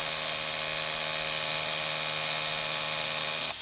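DeWalt DCH273 20V brushless SDS rotary hammer drilling into a concrete block, with its built-in dust extractor running alongside. The steady motor whine cuts off abruptly about three and a half seconds in.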